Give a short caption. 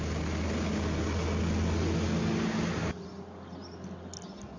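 A vehicle going past close by.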